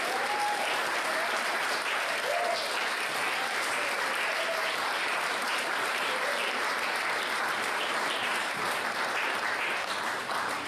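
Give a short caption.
Crowd applauding, many people clapping steadily and without a break.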